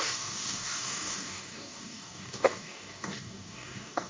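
Onion and spice masala sizzling in hot oil in a kadai as it is fried down, the hiss fading after the first second or so. A metal spatula clicks and scrapes against the pan three times, loudest about two and a half seconds in.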